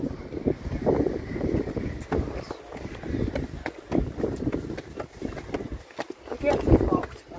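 Footsteps on stone steps and the hard breathing of someone climbing them, with indistinct voices.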